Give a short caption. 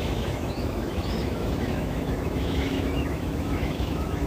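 Outdoor ambience in a nature reserve: faint chirps of small birds over a steady low rumble.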